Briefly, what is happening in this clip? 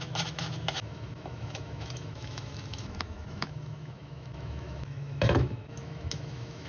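Home cooking sounds over a low steady hum.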